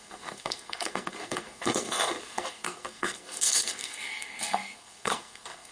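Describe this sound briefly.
Clear plastic packaging of an N gauge model wagon being handled and pulled apart: irregular crinkles, scrapes and clicks.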